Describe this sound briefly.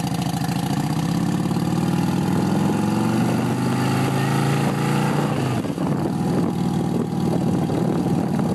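Indian Chief motorcycle's V-twin engine running under way.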